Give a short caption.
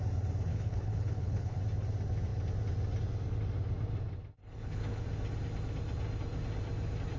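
Shunting locomotive U6's diesel engine idling steadily with a deep, constant hum, heard from inside its cab while it waits for clearance to shunt.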